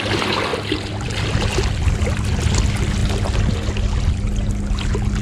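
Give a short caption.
Small waves lapping at a rocky lake shore with wind rumble on the microphone, over a steady low hum.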